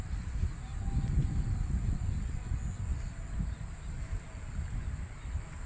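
Insects chirring steadily in one continuous high-pitched band, under a low, uneven rumble of handling noise from the hand-held phone.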